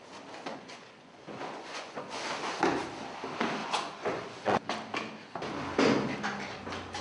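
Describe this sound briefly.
Irregular scuffs and rustles of clothing brushing against a wall, mixed with knocks and shuffling footsteps on stairwell steps, as a man is pushed and slides down the wall.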